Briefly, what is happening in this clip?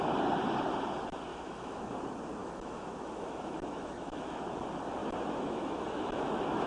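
Sea surf breaking and washing onto a sandy beach. The noise swells and eases several times as the waves come in.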